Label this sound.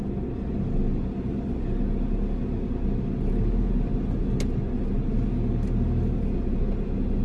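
car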